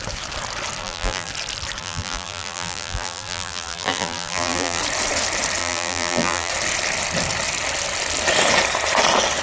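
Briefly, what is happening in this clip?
Apple pieces cooking in caramel in a stainless-steel pan, sizzling steadily with the light scrape and tap of a spatula stirring them.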